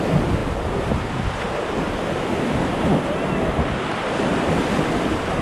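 Rushing white water of a river around a raft, a steady loud rush, with wind buffeting the microphone.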